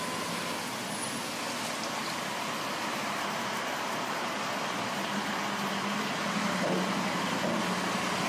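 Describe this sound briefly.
Street traffic noise: a steady hum of road traffic.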